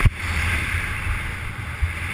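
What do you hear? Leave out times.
Snowboard sliding and scraping over hard-packed snow with wind rushing past a rider-worn camera, a steady loud rush that swells and eases through the turns.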